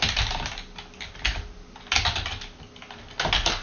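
Computer keyboard typing in about four short bursts of keystrokes with brief pauses between them.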